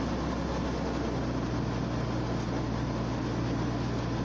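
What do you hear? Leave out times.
Scania N94UD double-decker bus engine and drivetrain heard from inside the passenger saloon while the bus is on the move.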